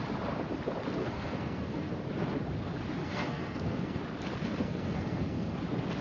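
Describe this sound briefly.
Water rushing along the hull of a sailboat under way under sail, with wind buffeting the microphone.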